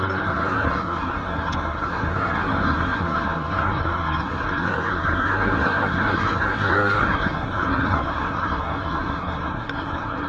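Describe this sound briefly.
Quad bike engine running under way, heard from on board.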